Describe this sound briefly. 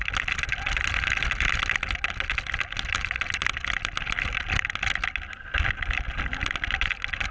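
Traxxas RC car driving through snow, heard from a camera mounted on the car.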